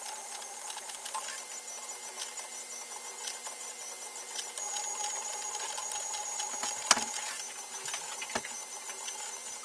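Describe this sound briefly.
M3D Micro desktop 3D printer printing.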